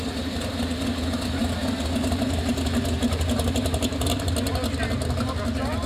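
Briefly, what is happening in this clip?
Engines of classic American cars idling as they roll slowly past one after another, with people talking around them.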